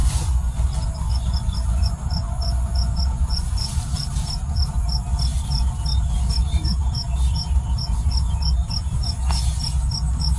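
A cricket chirping steadily, short high-pitched chirps at about three a second, starting about half a second in, over a steady low rumble.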